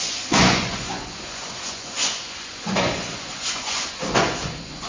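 A sharp knock about half a second in, then several softer knocks and scrapes at uneven intervals.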